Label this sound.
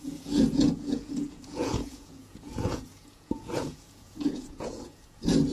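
spatula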